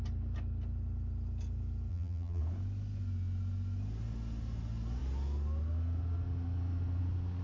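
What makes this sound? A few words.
UTV engine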